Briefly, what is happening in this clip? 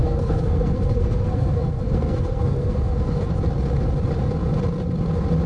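Steady road and engine noise heard inside a moving car: an even rumble with a constant hum.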